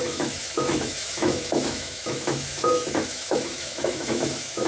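Onions sizzling in hot oil in a metal sufuria while a wooden spoon stirs them, scraping and knocking against the pot about twice a second over the steady sizzle.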